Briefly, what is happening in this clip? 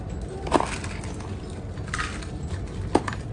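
Dry cat kibble being scooped from a plastic container and dropped into cats' feeding bowls: about six scattered sharp clicks and clinks.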